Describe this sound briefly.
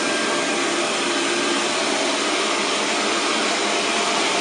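First-generation Xiaomi Mi Robot Vacuum Cleaner running with a steady whir that stays even throughout.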